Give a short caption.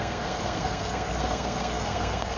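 City bus diesel engine idling at a stop: a steady low rumble with a steady whine above it, growing gradually louder as the bus is neared.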